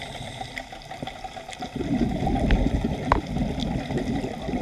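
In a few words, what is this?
scuba bubbles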